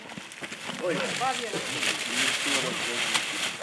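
Several people talking and exclaiming, with a steady hiss behind the voices.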